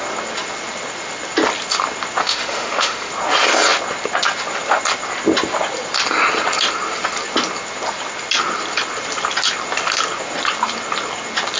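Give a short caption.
Close-up eating sounds of rice and pakoda curry being eaten by hand: fingers mixing rice on the plate, with frequent small clicks and smacks of chewing.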